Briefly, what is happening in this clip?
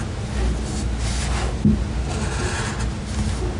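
Black Sharpie permanent marker drawn across mixed media sketchbook paper: faint scratching in repeated short strokes as lines are traced.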